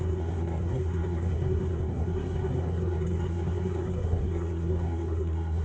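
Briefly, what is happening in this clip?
Turbocharged Hemi V8 pickup with a Tomahawk performance cam, heard from beneath the truck at the exhaust.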